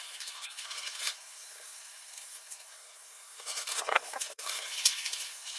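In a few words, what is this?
car door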